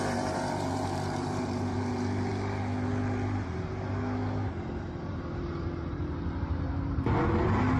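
Muscle-car drag racing engines running hard down the strip, a steady drone that eases off somewhat through the middle. About seven seconds in it cuts abruptly to a louder car at the start line doing a burnout, engine revving and tires spinning.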